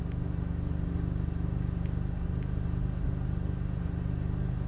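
Car engine running steadily, heard from inside the cabin: an even low hum that does not change.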